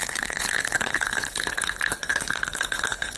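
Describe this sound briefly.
Dense, continuous crackling and clicking of long acrylic fingernails tapping and scratching right up against a furry windscreen microphone.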